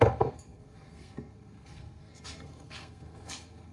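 Kitchenware handled at an enamelware pot of simmering beans: one sharp knock just after the start, a small click about a second later, then a few soft light strokes as a spoon goes into the pot.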